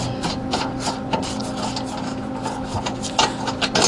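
Scattered light clicks and rubbing as gloved hands handle a steel separator plate against the back of an engine block, with one sharper knock about four seconds in.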